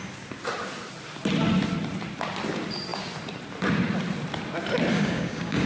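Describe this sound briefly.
Basketball being dribbled and bounced on a wooden gym floor with repeated sharp thuds, and sneakers squeaking in short high chirps. Players call out to each other now and then, in a large hall.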